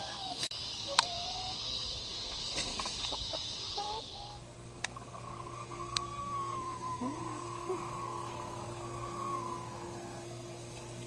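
Domestic hens settling on their roost, giving scattered short soft calls and one long wavering call a little past the middle. A steady high insect buzz runs underneath and stops about four seconds in.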